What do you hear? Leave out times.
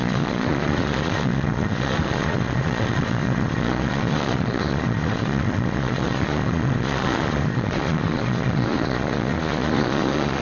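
Wind rushing over an onboard camera's microphone, mixed with the steady drone of an EasyStar 2 RC plane's 1400kv electric motor and 7x6 pusher propeller in level cruise.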